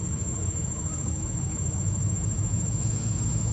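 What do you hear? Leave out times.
Steady low background rumble, engine-like, with a constant high-pitched whine above it and a few sharp clicks.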